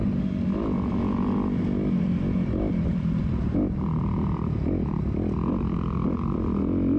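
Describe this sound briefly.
2021 Honda CRF250RX's single-cylinder four-stroke engine being ridden, heard from the rider's position, its revs rising and falling again and again with the throttle.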